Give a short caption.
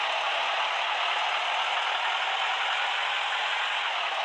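Toy trucks in a towed convoy rolling over gravel: a steady rattling, grinding noise.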